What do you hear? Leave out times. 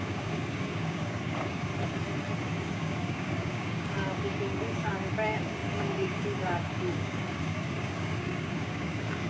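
Steady rumbling of a lit gas stove burner under a wok of simmering soup.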